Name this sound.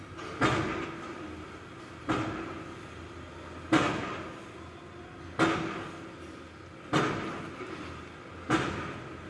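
construction machinery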